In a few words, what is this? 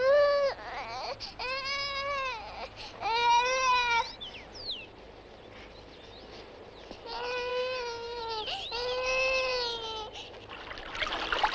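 child crying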